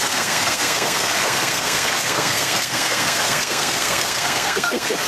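Hail coming down steadily on a lawn: a dense, even hiss made up of many small ticking hits.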